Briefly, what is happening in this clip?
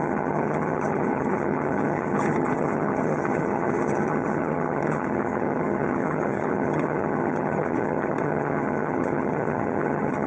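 Steady cabin noise of a Boeing 737-800 taxiing, its CFM56 jet engines at idle thrust: an even rush with a steady hum and a faint whine, with a few faint ticks.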